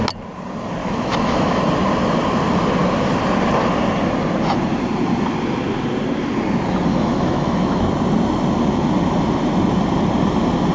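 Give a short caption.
An electric fan running steadily, a continuous whoosh.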